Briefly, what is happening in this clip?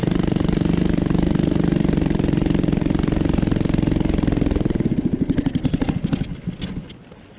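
A 212cc single-cylinder four-stroke engine driving a motorised kayak, running steadily at high throttle, with water rushing and splashing along the hull.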